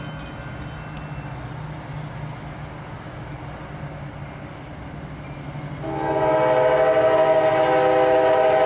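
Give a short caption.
Norfolk Southern diesel locomotives, a GP60 leading an SD40-2, approaching with their engines rumbling louder.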